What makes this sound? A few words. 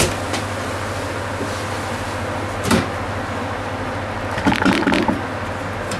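knocks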